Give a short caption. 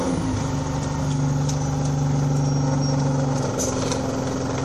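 Alexander Dennis Enviro200 single-deck bus's diesel engine running at fairly steady revs.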